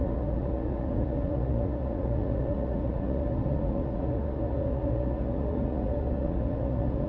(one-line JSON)
{"title": "DB area, Krefelder Wall, Köln - tubes, flow, drone", "date": "2017-05-10 20:35:00", "description": "somethings which flows in two iron tubes\n(Sony PCM D50, Primo EM172)", "latitude": "50.95", "longitude": "6.95", "altitude": "54", "timezone": "Europe/Berlin"}